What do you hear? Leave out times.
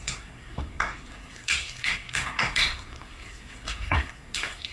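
Wooden chopsticks knocking and scraping against a stainless steel bowl while stirring minced pork filling, in irregular runs of sharp clicks.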